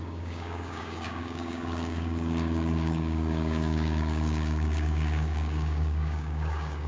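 Small propeller airplane flying overhead, its engine drone steady in pitch and growing louder after a couple of seconds before easing off slightly.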